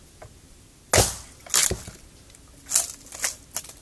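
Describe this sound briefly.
About a dozen sharp chopping strikes at irregular intervals, some close together in pairs, each dying away quickly.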